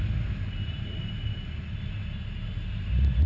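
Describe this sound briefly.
A group of sport motorcycles running in traffic, heard from a camera on one of the bikes, with a steady low rumble.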